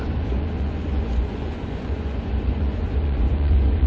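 Steady low rumble of a car's engine and road noise, heard from inside the cabin as the car moves slowly and turns.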